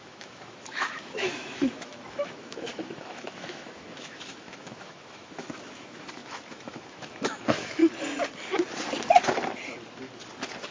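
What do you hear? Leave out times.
Footsteps on a rocky trail: irregular scuffs and knocks of shoes on stone and gravel.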